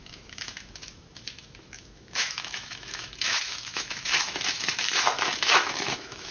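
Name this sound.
foil wrapper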